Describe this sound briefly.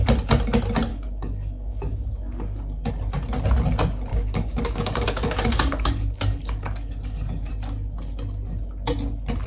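Rapid scraping and clicking of a kitchen utensil worked against a mixing bowl of pancake batter as flour goes in. It comes in three bursts with short pauses between them.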